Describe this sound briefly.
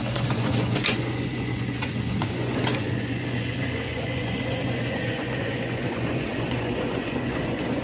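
Märklin HO-scale V60 diesel locomotive model with its train of dump wagons rolling past on the track: a steady rattle and ticking of small wheels over the rails.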